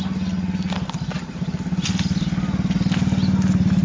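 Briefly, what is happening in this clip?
A small motorcycle engine approaching.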